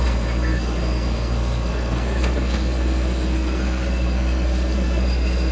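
Diesel engine of a JCB 3DX backhoe loader running steadily, a deep even drone heard from inside the operator's cab.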